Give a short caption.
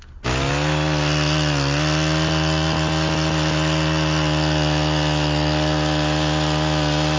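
Scattered clicks and knocks.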